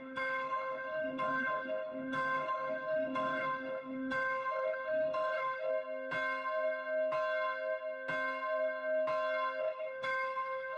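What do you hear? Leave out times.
Rudolf Perner (Passau, 2009) church bell, 75.5 cm and 245 kg, tuned to c'', swinging and ringing alone.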